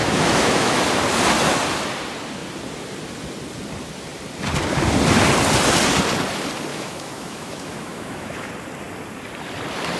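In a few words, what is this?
ocean waves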